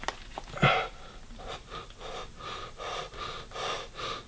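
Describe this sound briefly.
A man gagged with tape over his mouth, breathing hard through his nose with muffled grunts.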